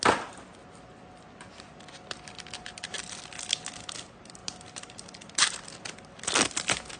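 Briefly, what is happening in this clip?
Plastic wrapper of a Magic: The Gathering Unfinity collector booster pack being crinkled and torn open, with many small crackles and a few louder rips spread through.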